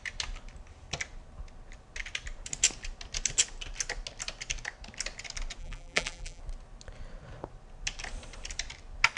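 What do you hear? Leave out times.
Typing on a computer keyboard: clusters of keystrokes in short bursts, with brief pauses between them.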